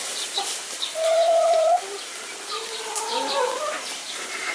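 Hens giving soft, faint calls: one steady held note about a second in, then a quieter wavering call that rises and falls a little later.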